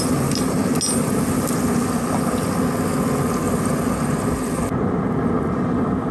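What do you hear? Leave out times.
Steady low hum of a Traeger Ranger pellet grill's fan running.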